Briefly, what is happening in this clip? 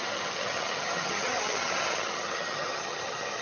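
Handheld blow dryer running steadily: a rush of air with a thin steady whine, swelling and easing a little. It is blowing hot air onto wax paper wrapped over a photo on a wax-coated candle, heating the wax.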